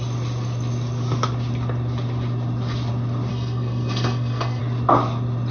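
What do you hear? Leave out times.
Dishes and bowls being handled on a kitchen counter.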